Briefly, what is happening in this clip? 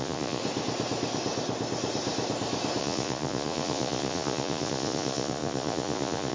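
Metal lathe running, with a steady, fast rhythmic clatter from its drive.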